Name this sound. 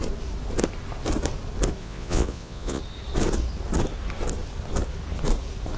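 footsteps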